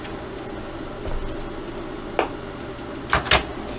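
Apple Lisa 2/5 computer starting up: a few sharp mechanical clicks, one about two seconds in and two close together about a second later, then a short rushing noise near the end.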